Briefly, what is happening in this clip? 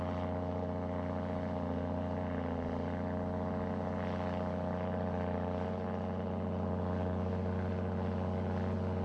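Heavy earthmoving machine's diesel engine running steadily.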